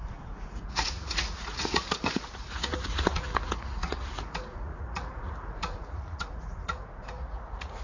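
An apple bouncing repeatedly on the strings of a tennis racket as it is kept up in the air, a run of sharp knocks at about two a second, over a low rumble.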